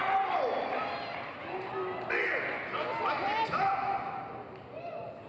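Indistinct voices calling out in a large gym, with a few thuds.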